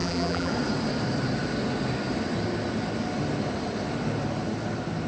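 Hilton Waikoloa Village tram running past along its guideway: a loud, steady running noise with a low hum, easing slightly toward the end.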